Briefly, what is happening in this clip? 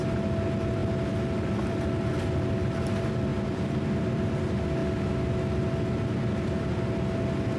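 Boeing 787 Dreamliner's engines at takeoff thrust, heard from inside the cabin during the takeoff roll.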